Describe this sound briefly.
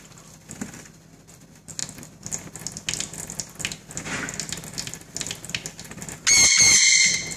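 Pineapple green-cheeked conure bathing under a thin running faucet stream: water spattering and feathers rustling as it fluffs and flaps its wet wings.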